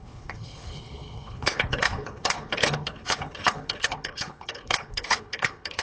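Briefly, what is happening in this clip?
A screwdriver tapping the metal housing of a failing starter motor: a few single knocks.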